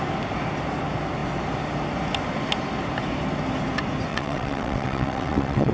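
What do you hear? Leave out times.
A small boat's engine running steadily, with water and wind rushing past, seen from the boat itself.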